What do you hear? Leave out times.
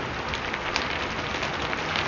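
Soft, steady rain: an even hiss with faint scattered drop ticks.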